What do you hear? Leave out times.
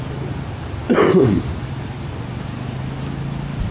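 A small engine running steadily in the background.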